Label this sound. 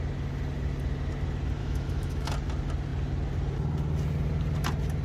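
truck engine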